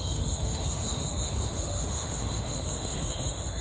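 Crickets chirping in a steady, even trill of about five pulses a second, over a loud, uneven low rumble.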